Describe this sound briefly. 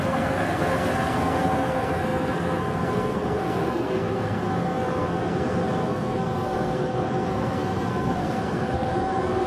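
Diesel engine of a loaded Caterpillar 777E haul truck pulling away, its pitch rising and falling.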